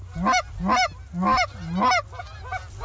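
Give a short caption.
Canada goose honking.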